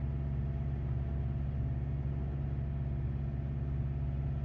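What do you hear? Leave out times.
Locomotive engine running at a steady speed while the train rolls along the track, heard from the cab over the hood.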